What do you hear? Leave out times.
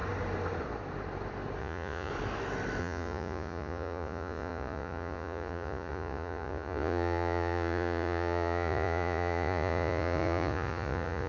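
Yamaha YZF-R6 600 cc inline-four engine under way at town speed.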